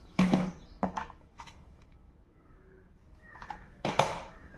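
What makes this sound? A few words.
cassette case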